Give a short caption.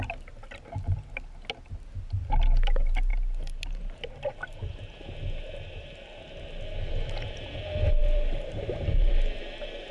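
Underwater sound of a spearfisher hauling in the shooting line and a speared dentex: water sloshing and rushing against the speargun-mounted camera, with many sharp clicks and knocks from the gear.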